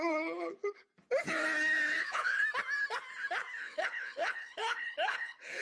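A man laughing hard: a drawn-out wavering vocal sound at first, then after a brief break, hearty laughter in quick repeated bursts, about three a second.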